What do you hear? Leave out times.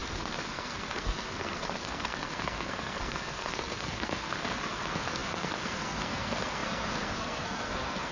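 Steady rain.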